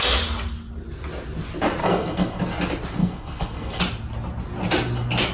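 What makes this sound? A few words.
knocks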